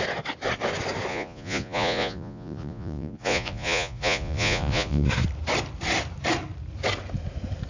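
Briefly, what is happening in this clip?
Foam gun dispensing expanding foam sealant into the seams between foam deck panels in hissing spells, broken up by runs of quick scratchy rubbing and scraping strokes.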